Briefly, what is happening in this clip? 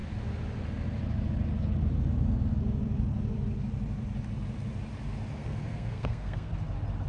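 Classic muscle cars and hot rods driving past one after another, their engines and exhausts running loud and deep.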